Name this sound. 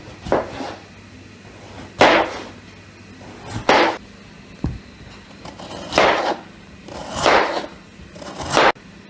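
knife chopping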